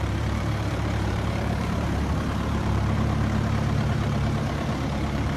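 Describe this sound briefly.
Diesel farm tractors running steadily close by, the Same Explorer 85 front-loader tractor nearest.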